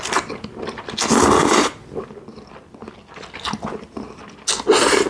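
A person slurping Korean potato noodles from a bowl held at the lips, with soft chewing between. There are two loud sucking draws, one about a second in and one near the end.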